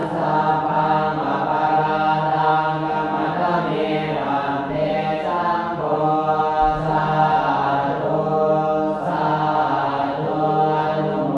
Luang Prabang, Wat Mai, Ceremony
End of ceremony
Luang Prabang, Laos